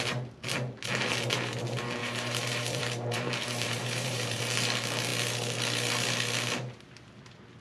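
Stick (arc) welding on a steel pipe gate: the arc is struck twice in short bursts, then runs as a steady crackling sizzle over a low electrical hum for about six seconds before cutting off suddenly as the weld is finished.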